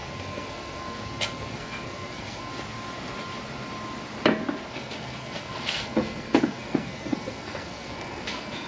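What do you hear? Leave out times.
Scattered metallic clinks and knocks of tools being handled, over a steady background hum.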